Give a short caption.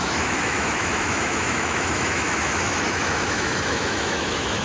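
Waterfall: a steady, loud rush of water pouring down a rock chute into a pool.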